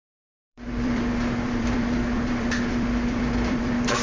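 Top-loading washing machine filling with water: a steady rush of water with a constant hum.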